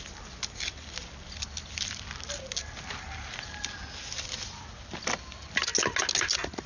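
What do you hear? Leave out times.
Knives working raw cassava (tapioca) roots.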